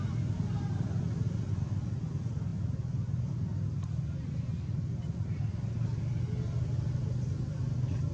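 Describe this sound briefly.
Steady low outdoor rumble.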